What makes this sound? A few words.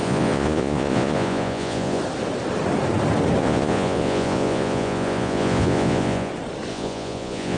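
wind noise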